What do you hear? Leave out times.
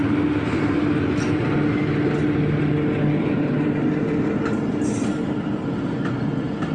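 Bangladesh Railway diesel locomotive hauling a passenger shuttle train in on the next track.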